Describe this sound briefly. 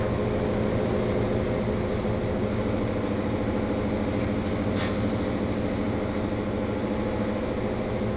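HO scale model train running: a steady engine-like drone made of several steady tones.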